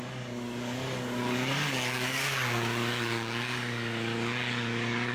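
Rally car engine running hard at high revs as the car speeds along a sandy dirt track, growing louder as it approaches. The engine and a rush of noise are loudest around the middle, after which the engine carries on steadily.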